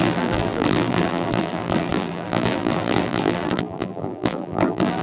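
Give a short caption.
Aerial fireworks display.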